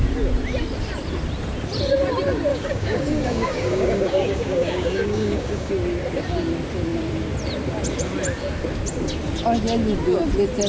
вулиця Гонти, Вінниця, Вінницька область, Україна - Alley12,7sound3thecenterofthebeach
Ukraine / Vinnytsia / project Alley 12,7 / sound #3 / the center of the beach